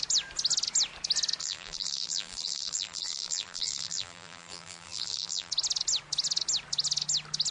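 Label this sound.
prinia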